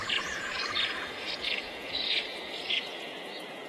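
Forest birdsong: a fast trill lasting about a second, then a few short, high chirps, with the trill starting again near the end.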